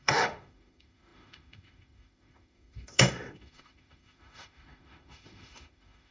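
A metal spoon clanks twice against the pan of samosa filling, about half a second in and again just past halfway, each clank ringing briefly. Faint rustles of the pastry sheets being handled come between.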